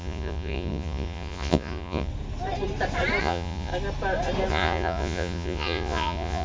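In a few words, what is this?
bus engine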